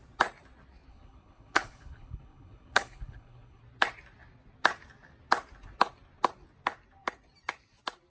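One person's slow clap: sharp single hand claps, more than a second apart at first, speeding up to about two or three a second and growing fainter toward the end. A brief burst of noise comes just before the first clap.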